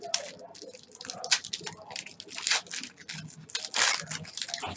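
Foil wrapper of a pack of football trading cards being torn open and crinkled by hand: a run of sharp crackles, loudest about one and a half seconds in and again about four seconds in.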